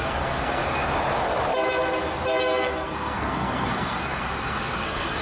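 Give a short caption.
Diesel freight train approaching and passing at a grade crossing, led by a Union Pacific SD70M and a BNSF ES44C4: a steady, loud rumble of engines and wheels on rail. The horn sounds.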